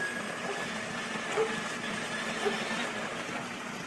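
Steady splashing of a small waterfall pouring into a swimming pool, with a faint steady high whine underneath.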